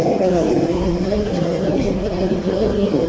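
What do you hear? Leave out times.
A single click of a lighter wand.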